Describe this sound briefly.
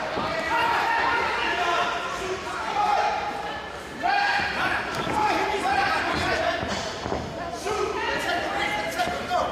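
Shouting voices from the crowd and ringside in a large hall, with repeated thuds and slaps from the boxing ring as the fighters exchange punches and move on the canvas.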